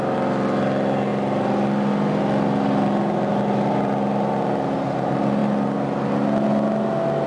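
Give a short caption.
Crew boat's Detroit Diesel engines running under way, a loud steady drone as the boat pulls away.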